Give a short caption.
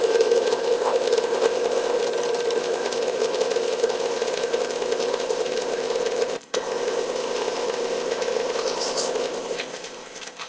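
Small metal lathe running with its four-jaw chuck spinning.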